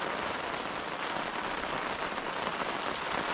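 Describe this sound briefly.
Steady heavy rain drumming on the tent fabric, an even hiss, with a few brief knocks.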